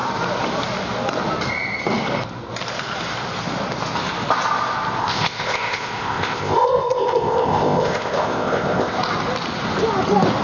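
Ice hockey rink ambience during play: spectator voices in steady chatter, with sticks and the puck knocking on the ice and boards. One drawn-out shout comes about 6.5 s in.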